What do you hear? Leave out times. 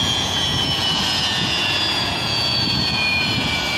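Sheriff's helicopter turbine engine spooling up on the ground.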